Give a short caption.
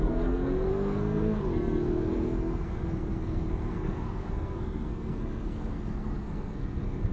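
Lamborghini Urus twin-turbo V8 accelerating hard, heard from inside the cabin.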